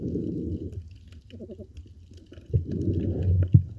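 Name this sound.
snorkel breathing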